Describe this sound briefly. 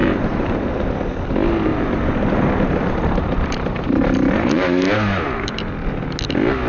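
Kawasaki KX 250 two-stroke motocross engine riding hard over a dirt track, its pitch rising and falling again and again with the throttle.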